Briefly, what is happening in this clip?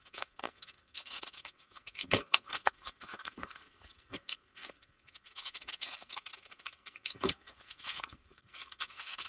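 Paper mail being handled and opened by hand: irregular scratchy rustles and crinkles of envelopes, cards and tape in short bursts with brief quiet gaps.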